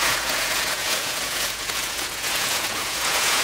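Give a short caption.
Tissue paper and bubble wrap crinkling and rustling as small wrapped items are unpacked by hand, in irregular bursts with short pauses between them.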